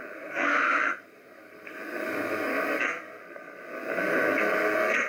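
Loud static and hum that swells and fades, broken by a few sharp clicks and a short, louder burst of noise about a second in.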